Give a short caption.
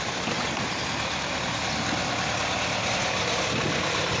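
A handful of sharp plastic clicks and knocks as the dashboard panel of a kids' ride-on toy car is pried loose with a screwdriver and lifted off.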